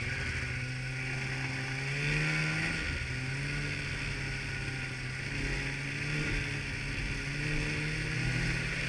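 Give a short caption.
Snowmobile engine running under way, with a steady hiss alongside.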